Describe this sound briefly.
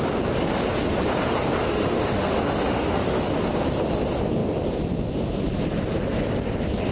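Steady wind rush over an outside-mounted camera microphone, mixed with the engine and road noise of a supercharged 2004 Mini Cooper S lapping a track at speed.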